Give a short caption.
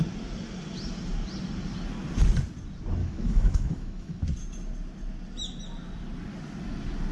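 Small birds chirping in short, high calls.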